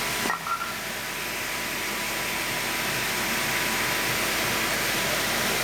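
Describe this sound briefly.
Industrial mitre saw in operation, a steady hissing machine noise.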